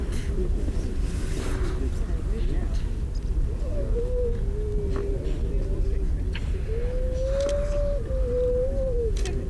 Unnamed Road, Louth, UK - grey seals soundscape ...
grey seal soundscape ... parabolic ... grey seal pup call ... have repeated the track to get over the one minute length ...